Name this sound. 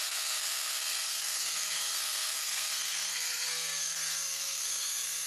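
angle grinder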